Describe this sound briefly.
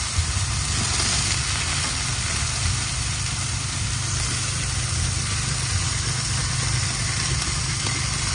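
Chicken wings sizzling on a barbecue grill, a steady hiss.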